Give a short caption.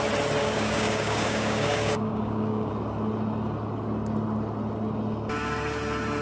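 John Deere 5400 self-propelled forage harvester running steadily under load while chopping maize.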